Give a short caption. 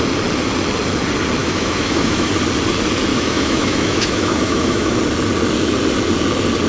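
Bench drill press running with a Forstner bit boring into wood: a steady motor drone with the shaving noise of the bit cutting.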